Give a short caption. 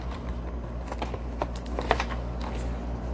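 Hockey-card hobby box being opened by hand, with rustling, clicks and a few sharper knocks as the foil card packs are taken out and set down on a table.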